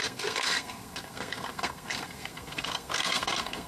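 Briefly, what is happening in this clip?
Hard plastic Nerf blasters being handled and fitted together: a few sharp clicks and short rattling scrapes.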